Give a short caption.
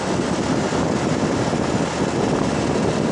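Strong wind buffeting the microphone while riding, rising and falling in gusts, over a vehicle engine running steadily underneath.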